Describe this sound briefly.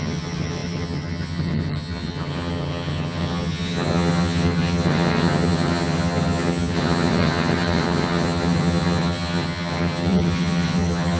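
Parkzone S.E.5a RC model plane's electric motor and propeller heard from on board.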